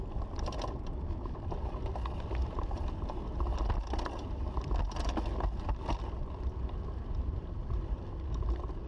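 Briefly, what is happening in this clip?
Mountain bike riding a dirt and gravel forest road: wind buffeting the microphone as a steady low rumble, tyres crunching over the surface, and irregular rattles and knocks from the bike over bumps.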